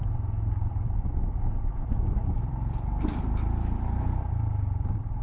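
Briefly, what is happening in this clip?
Royal Enfield Himalayan's single-cylinder engine running steadily while the bike rides along a loose gravel road, with the rattle of the tyres and bike over the stones.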